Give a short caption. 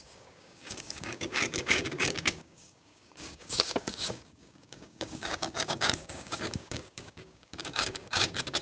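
Pencil scratching on a wooden shoe-last block as it traces the profile line along a paper template, in several short bursts of strokes with brief pauses between.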